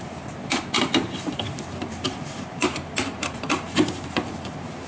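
Screwdriver and screws clicking and tapping against the metal casing and plastic holder while the holder is screwed onto the machine: about eight sharp clicks, irregularly spaced.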